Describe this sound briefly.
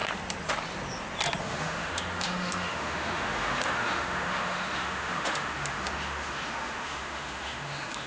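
Outdoor background of small birds chirping over a steady low hum like distant traffic.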